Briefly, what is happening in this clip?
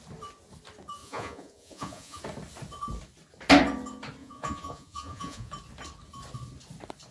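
Goats bleating in a pen.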